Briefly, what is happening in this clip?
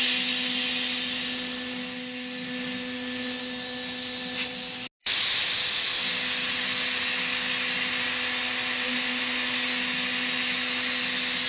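CNC router spindle running at a steady high-pitched whine while its engraving bit cuts into a brass plate, over a constant hiss of cutting noise.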